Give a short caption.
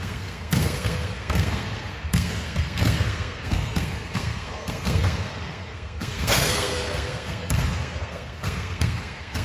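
Basketballs bouncing on an indoor court: irregular thuds throughout.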